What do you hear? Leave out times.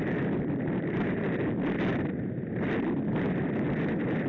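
Loud, steady wind buffeting the microphone of a camera on a bicycle riding at speed.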